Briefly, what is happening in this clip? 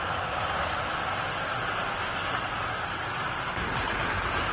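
OO gauge Hornby model trains running on sectional track: a steady hiss and whir of wheels on the rails and the locomotive motors, with a few faint clicks.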